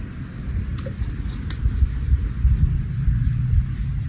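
Low, uneven rumble of wind on the microphone, with a couple of faint clicks about a second and a half apart.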